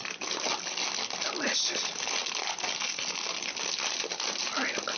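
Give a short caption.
Close-miked ASMR mouth and eating sounds.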